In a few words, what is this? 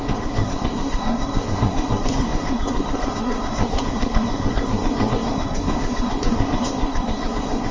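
hum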